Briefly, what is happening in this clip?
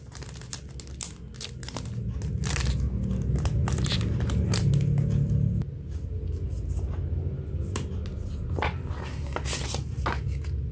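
Clear plastic cellophane packaging being crinkled and torn open by hand.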